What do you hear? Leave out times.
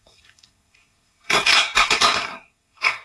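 Plastic piping bag crinkling and rustling in irregular spells as choux pastry dough is spooned into it with a spatula.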